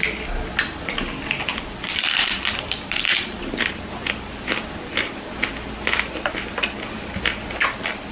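Biting into and chewing a crisp fried corn tortilla chip: the loudest crunches come about two to three seconds in, followed by a string of smaller crunches as it is chewed.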